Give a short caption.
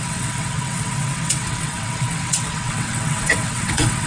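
A pot of meat and broth simmering.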